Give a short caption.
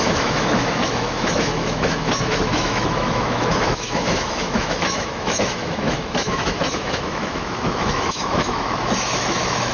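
Class 170 Turbostar diesel multiple unit drawing into the platform. Its underfloor diesel engines hum and its wheels click over rail joints and points, growing steadily louder as it comes alongside.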